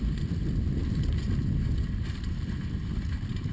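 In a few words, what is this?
wind noise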